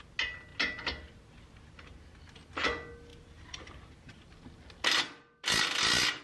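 Metal hand tools clinking against the brake and suspension parts: several sharp clinks with a brief ring, then a sharp hit and a loud rasping burst just under a second long near the end, as a socket wrench works on the 17 mm caliper bolts.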